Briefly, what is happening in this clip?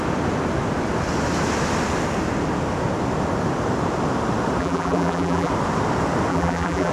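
Pacific surf breaking offshore and washing up a sandy beach, a steady rush of waves.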